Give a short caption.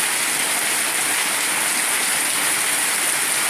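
Steady downpour of rain, a dense even hiss of drops striking wet pavement and paving stones.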